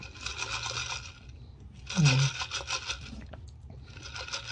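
Sipping iced coffee from an insulated tumbler full of ice, with crackly, crunchy sounds of the ice in three short spells and a brief falling hum about two seconds in.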